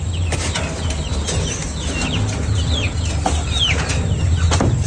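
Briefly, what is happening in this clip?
A brood of young KUB village chickens peeping.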